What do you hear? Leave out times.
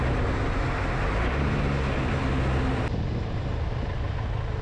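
Benelli TRK 502 parallel-twin engine running at a steady road speed, under a steady rush of wind and road noise from the wet surface.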